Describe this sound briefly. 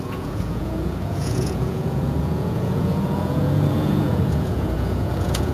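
Diesel engine of an Iveco Crossway bus running while the bus stands at a stop.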